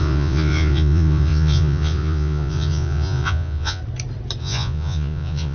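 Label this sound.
motor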